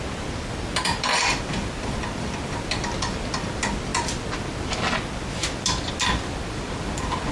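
Small metal cover bolts clinking as they are picked up and started by hand into an Arctic Cat primary clutch cover: scattered light clicks, with a short louder clatter about a second in.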